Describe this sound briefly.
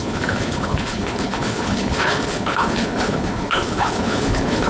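Six-week-old Labrador Retriever puppies moving about and playing on a concrete floor: scattered short clicks and scuffles over a steady background hiss.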